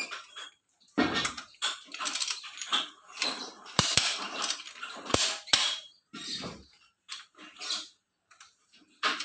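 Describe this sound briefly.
Ratchet wrench clicking and a steel socket clinking in irregular bursts as the cylinder head bolts of a Mitsubishi L300 diesel engine are run down by hand.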